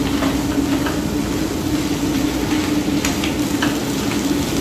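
Green beans sizzling in a skillet on a propane camp-stove burner, under a steady hiss, while a silicone spatula stirs them, with a few short scrapes and taps against the pan.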